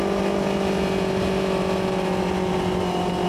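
Yamaha MT25's parallel-twin engine running at steady revs while the motorcycle rides along, a constant-pitched engine note over a low rush of wind. A voice starts just at the end.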